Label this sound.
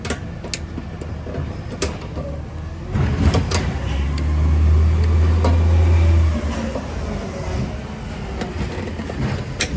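vehicle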